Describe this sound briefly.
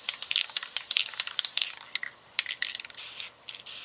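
Rust-Oleum American Accents aerosol spray paint can spraying in repeated passes, a crackly hiss that stops and starts several times.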